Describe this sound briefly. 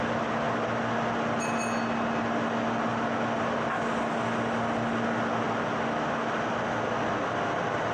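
Meitetsu 6000 series resistor-controlled electric train with a steady hum and a constant low tone.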